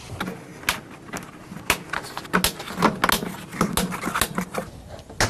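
Plastic locking tabs on a top-load washer's tub cover snapping into place as they are pressed down around the rim: about a dozen sharp clicks at irregular intervals, followed by a rustle of handling near the end.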